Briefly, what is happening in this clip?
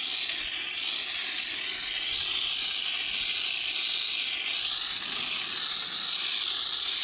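Air-powered undercoating spray gun hissing steadily as it sprays a thick homemade latex-paint and microballoon coating.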